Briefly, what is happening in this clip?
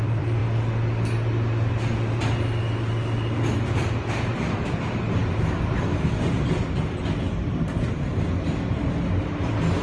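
New York City subway train heard from inside the car while running through a tunnel: a steady loud rumble with scattered clicks of the wheels over the rails.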